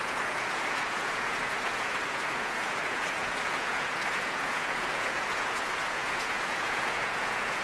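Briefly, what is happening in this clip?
Large audience applauding at the close of a performance.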